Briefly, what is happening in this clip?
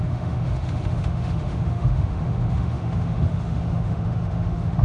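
Steady low engine and tyre drone inside a car's cabin while driving on a wet highway.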